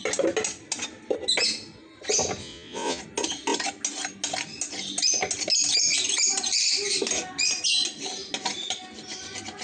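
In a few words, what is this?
scraping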